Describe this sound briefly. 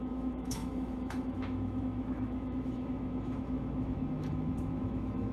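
Electric express train running, a steady rumble heard from inside the carriage.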